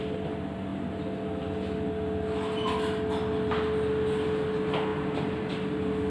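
Steady machine hum with a held mid-pitched tone. A second, higher tone cuts off a little under four seconds in, and a few faint knocks come through.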